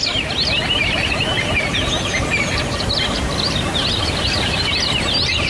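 A dense chorus of many small birds chirping, with short, high, overlapping chirps throughout over steady background noise.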